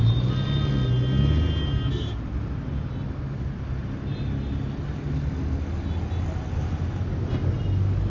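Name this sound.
traffic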